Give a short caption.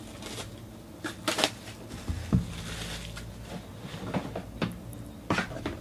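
Cardboard trading-card boxes being handled: scattered light taps, knocks and rustles as boxes are lifted off a stack, slid and set down.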